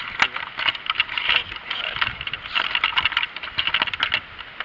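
Irregular rustling and scraping with many sharp clicks and knocks, close to the microphone.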